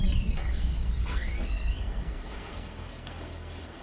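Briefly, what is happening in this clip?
Crickets chirring with soft regular ticks.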